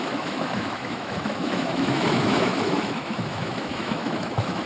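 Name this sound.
waves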